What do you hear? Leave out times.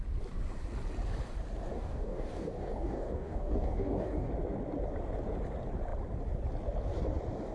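Steady rushing noise of wind and water, heaviest in the low end, with wind buffeting the microphone.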